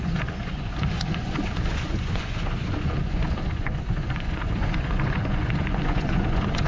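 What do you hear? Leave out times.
Sunn enduro mountain bike rolling fast down a loose gravel track: tyres crackling over stones, the bike rattling with many small knocks, and wind rumbling on the camera microphone.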